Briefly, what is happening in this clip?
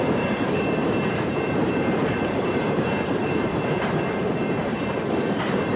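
Empty covered grain hopper cars rolling past, a continuous rumble and rattle of wheels on rail with scattered clicks and a steady high-pitched ring on top.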